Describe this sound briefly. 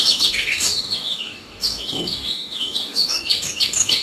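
Common nightingale singing: a string of varied phrases of rapid trills, fast repeated notes and clear whistles, separated by short pauses.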